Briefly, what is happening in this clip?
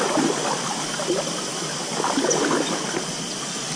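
Stream water sloshing and gurgling in a few short, irregular bursts over a steady faint hiss.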